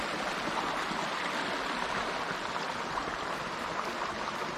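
A shallow stream running over cobbles and stones: a steady rush of water.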